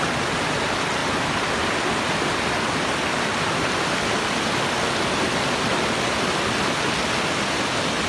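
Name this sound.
stream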